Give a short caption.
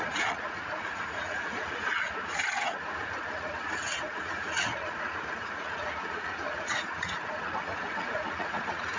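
Wood lathe running steadily while a hand-held turning chisel takes short scraping cuts on the spinning wood.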